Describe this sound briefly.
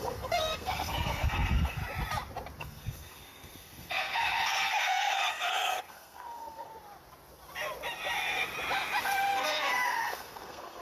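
Fighting cocks crowing, several long crows one after another.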